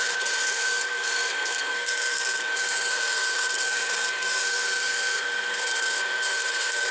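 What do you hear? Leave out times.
Drum sander running steadily with a hum, while a wooden intarsia piece is pressed to its sanding sleeve, giving a rubbing hiss.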